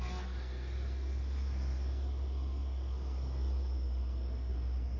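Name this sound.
truck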